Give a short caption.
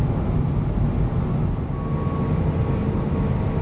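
Cabin noise inside an Airbus A350-900 in flight: a steady low rumble of airflow and its Rolls-Royce Trent XWB engines.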